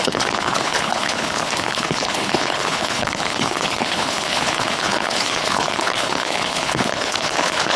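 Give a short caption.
Steady rain, with frequent sharp, close raindrop hits scattered irregularly through it.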